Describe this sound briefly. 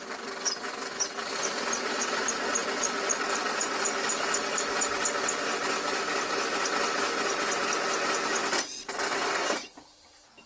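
Small Cheddar Models steam plant in a model paddle steamer running fast with a rapid mechanical clatter.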